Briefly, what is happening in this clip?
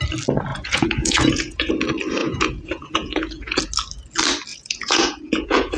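Close-miked eating by hand: chewing and wet mouth smacks on mouthfuls of ghee rice (nasi minyak) and chicken in red chilli sauce, with sticky fingers squelching through the rice on the plate. It comes as frequent, irregular clicks and smacks.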